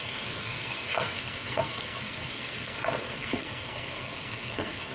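Shrimp frying in a stainless steel skillet with a soft, steady sizzle, while a wooden spatula stirs the pan, scraping and knocking against it a few times.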